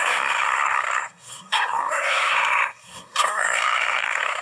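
English bulldog making three long, hoarse vocal sounds, each lasting about a second, with short pauses between.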